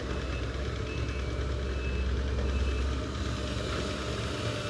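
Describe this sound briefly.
Diesel engine of a Sumitomo hydraulic excavator running steadily as it digs in mud.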